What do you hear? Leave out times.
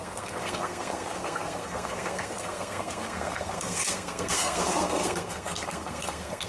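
Black-eyed bean curry in a tamarind-tomato gravy boiling in a pot, a steady bubbling of small pops and plops.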